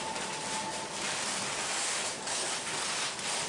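Nelson Electric Tramway car 23, a 1906 John Stephenson-built streetcar, running along the track, heard from inside the car: a steady rumble and rattle of wheels on rail and the wooden body, swelling and easing. A faint high whine sounds briefly near the start.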